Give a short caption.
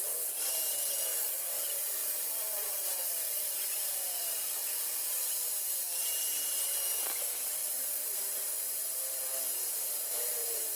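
Angle grinder cutting into the steel lock collar of an axle bearing on an axle shaft held in a vise. The pitch wavers as the disc is pressed into the metal.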